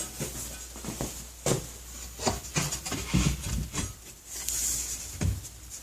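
A few faint knocks and scrapes of a steel long-rifle barrel being set into the wooden gunstock's barrel channel and pressed down to test the fit.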